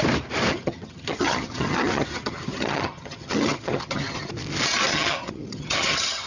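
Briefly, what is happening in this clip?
Barbecue grill packaging being torn open and handled: cardboard and plastic wrap crinkling and scraping in irregular bursts, with metal grill parts clattering now and then.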